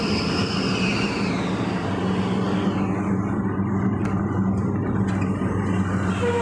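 Vehicle engine droning steadily while driving on a road, with a high whine that fades out about one and a half seconds in. A short horn honk near the end.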